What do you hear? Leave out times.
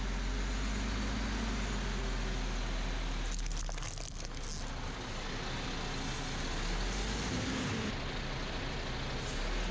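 A 7-ton truck's engine running steadily, a constant low rumble, with a few short sharp noises.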